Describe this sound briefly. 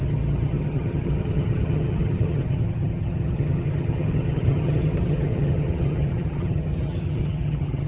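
Kenworth T680 semi-truck heard from inside the cab while driving: a steady low engine and road rumble with a haze of tyre and wind noise.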